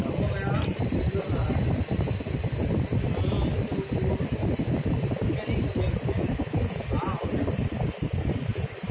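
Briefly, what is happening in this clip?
Indistinct voices talking over a steady background din.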